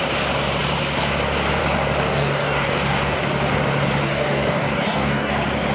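Steady low engine drone with a constant hiss of wind and water.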